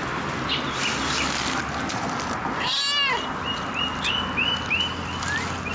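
Calico cat meowing once, loudly, about halfway through, the call rising then falling in pitch.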